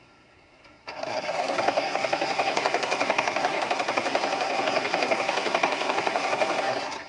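Domestic sewing machine stitching a seam through fabric: it starts about a second in, runs at a steady, fast stitching rhythm for about six seconds, then stops.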